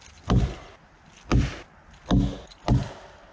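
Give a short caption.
An axe chopping into a fallen tree trunk.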